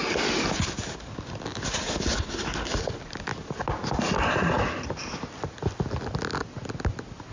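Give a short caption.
Handling noise of a camera being moved and set in place: faint scattered clicks, knocks and rustles.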